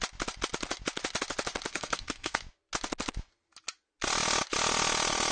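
Airsoft AEG gearbox with a 3D-printed piston and double sector gear cycling under a stress test that forces premature piston engagement (PME). A dense run of rapid mechanical clacks stops about two and a half seconds in, a short burst follows, and then after a pause a continuous fast buzz of full-auto cycling takes over.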